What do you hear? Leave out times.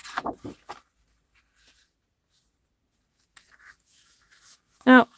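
Card stock being cut and handled on a craft desk.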